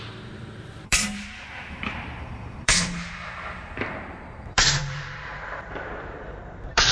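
Shot from a Bintac MCAR .457 big bore air rifle and its slug smashing a cinder block, heard as a sharp crack repeated five times about two seconds apart. Each crack is a little lower and duller than the last, like a replay slowed further each time.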